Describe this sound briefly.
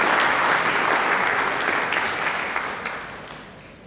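Concert-hall audience applauding.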